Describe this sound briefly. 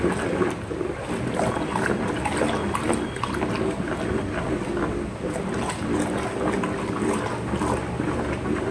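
Carbopol-and-water mixture sloshing and churning steadily as a long pole stirs it in a plastic bucket.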